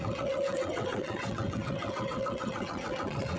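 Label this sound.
boat engine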